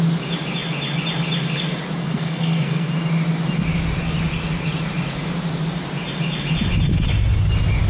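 Outdoor ambience: a bird's quick repeated chirping comes twice, over a steady high insect drone and a low hum. A low rumble swells about seven seconds in and is the loudest sound.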